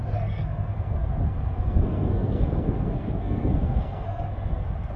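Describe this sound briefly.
Wind rumbling on the camera microphone, with faint distant voices of players and spectators over it.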